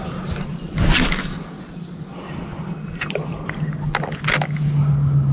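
A cast with a spinning rod: a short swish about half a second in, then a few sharp clicks from the spinning reel as the line is worked. A low steady hum comes in near the end.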